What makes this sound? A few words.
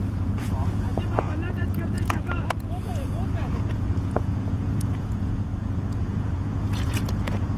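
hum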